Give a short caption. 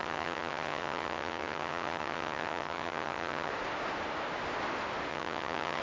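Steady rain falling, a loud even hiss that does not let up.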